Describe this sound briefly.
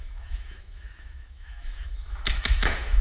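Paintball markers firing.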